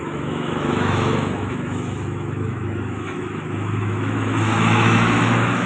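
Handheld garment steamer running: a steady hum with a hiss of steam as it is drawn over the fabric, the hiss swelling about a second in and again near the end.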